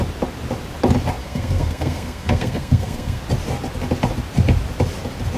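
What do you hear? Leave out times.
Plastic slip nut being hand-tightened onto a plastic P-trap: irregular small clicks and rubbing of the plastic threads and fingers on the pipe.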